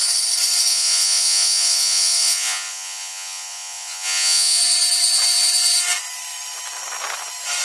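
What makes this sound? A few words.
milling machine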